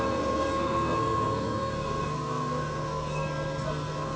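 Passenger boat's engine running steadily, heard inside the enclosed cabin: a steady drone with a thin high whine, and a lower hum that comes in about two seconds in.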